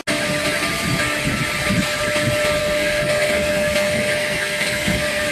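Steady machine noise from a CNC nesting router and its equipment running: a continuous hiss with a steady hum, broken by a very short dropout near the start.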